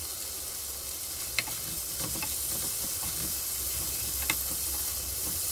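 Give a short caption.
Beef cubes sizzling as they brown in hot oil in a frying pan, a steady hiss.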